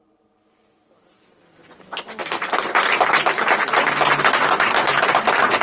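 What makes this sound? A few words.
applause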